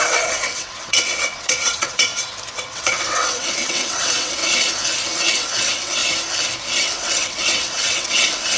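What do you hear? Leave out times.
A metal spoon stirs and scrapes thick milk being reduced to khoya in a metal pot.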